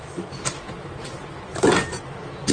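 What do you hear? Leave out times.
Silicone spatula and stainless steel mixing bowls knocking and scraping as whipped egg whites are scooped into cake batter.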